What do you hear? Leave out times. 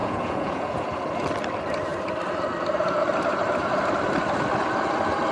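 Electric dirt bike ridden over a dirt trail: the motor's whine rising and falling with speed over the rumble of the tyres on dirt.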